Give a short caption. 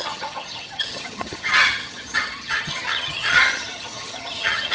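Chickens clucking and squawking.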